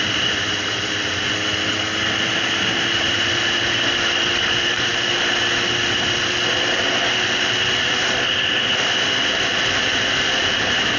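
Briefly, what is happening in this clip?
Suzuki GSR750's inline-four engine running at road speed under a steady rush of wind and road roar.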